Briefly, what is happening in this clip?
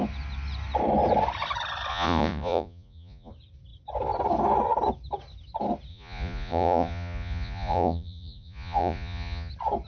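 Broody hen clucking repeatedly over her newly hatched chicks, with the chicks' thin high peeping in the background and a few louder harsh bursts.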